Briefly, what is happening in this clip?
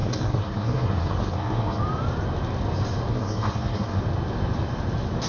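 TGV Duplex high-speed train running at speed, heard inside the passenger cabin: a loud, steady rumble with a deep hum.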